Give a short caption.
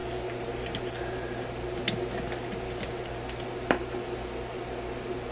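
Scattered small clicks and ticks of a phonograph cartridge being pushed and fitted by hand into the plastic and metal clip of a record player's tone arm head.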